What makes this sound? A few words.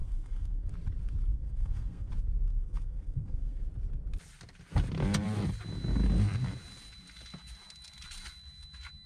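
car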